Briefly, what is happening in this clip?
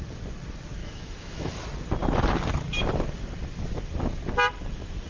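Steady wind rush and engine noise of a motorcycle riding through town traffic, with other motorcycles passing.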